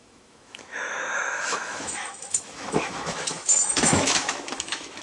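Husky-mix dog whining and vocalizing, loudest about three and a half seconds in. Near the end her claws click on a hardwood floor as she trots off.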